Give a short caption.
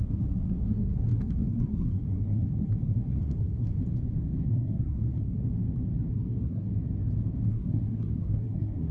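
Steady low rumble of cabin noise inside an Airbus A330-300 on approach: engine and airflow noise heard from a window seat over the wing, even throughout with a faint steady hum in it.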